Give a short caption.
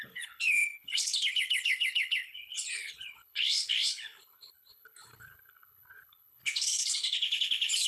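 Male olive-winged bulbul (kapas tembak) singing in full voice.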